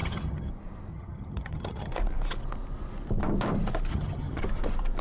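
A small cardboard product box being handled and opened by hand: scattered clicks, scrapes and rustles of card and packaging. About three seconds in comes a single louder, dull burst of noise, lasting about half a second.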